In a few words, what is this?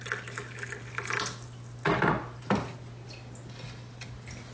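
pouring coffee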